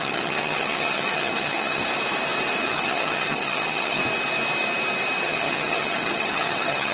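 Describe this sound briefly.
Electric wood router running at speed and cutting timber, a steady motor whine.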